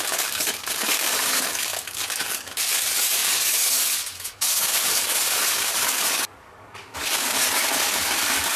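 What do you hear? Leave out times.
Aluminium foil crinkling loudly as it is handled and wrapped over a stack of waffles, in several long stretches with short breaks. Before that there are a few light kitchen clinks and knocks.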